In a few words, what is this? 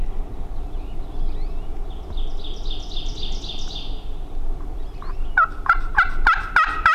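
wild turkey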